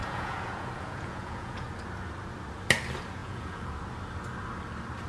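A single sharp knock of a spatula against a dish about two and a half seconds in, over a steady low hum, while macaroni and cheese is scooped from a glass mixing bowl into a baking pan.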